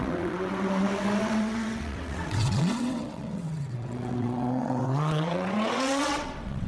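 Supercar engines revving and accelerating in quick succession. A steady run gives way to a sharp rev blip about two and a half seconds in, then a long climb in pitch that drops off, and another quick rev near the end.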